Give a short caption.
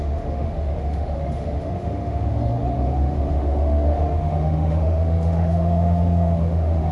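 Inside the cabin of a NABI 42-BRT transit bus under way: a steady engine and road rumble.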